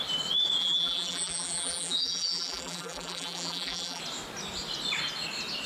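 Birds chirping and singing, several high whistled calls over steady outdoor background noise, with a brief click about a second in.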